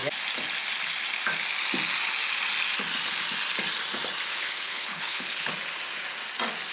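Prawns and other food sizzling in hot oil in a frying pan: a steady loud sizzle, with scattered knocks and scrapes of cooking utensils against the pans. The sizzle cuts off suddenly near the end.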